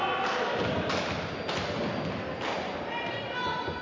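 A basketball bouncing on a hardwood gym floor, four thuds about half a second to a second apart, echoing in the hall. This is typical of a free-throw shooter dribbling before the shot.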